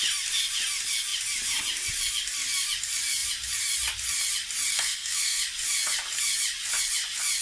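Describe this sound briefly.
LEGO Power Functions motors driving pneumatic pumps.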